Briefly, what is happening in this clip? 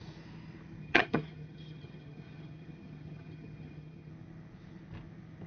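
Steady low hum of a motorised display turntable, with sharp hard clicks from handling.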